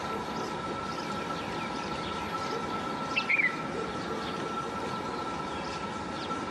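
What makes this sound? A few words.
woodpecker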